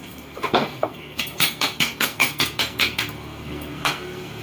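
Rolled-out roti dough being slapped between the palms in a quick run of sharp pats, about five a second, shaking off dry flour before it goes onto the tawa. A last single pat comes near the end.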